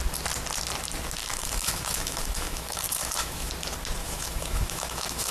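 Foil trading-card booster pack wrapper being torn open and crinkled by hand: a run of light crackles and rips.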